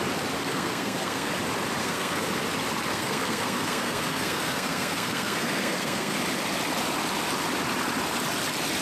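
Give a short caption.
Water of a small rocky mountain stream rushing and splashing down over stones in little cascades, a steady rush.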